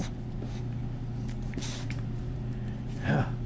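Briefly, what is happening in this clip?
Small dog tugging and worrying a rope toy.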